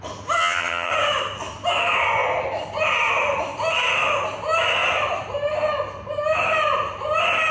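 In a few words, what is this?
baby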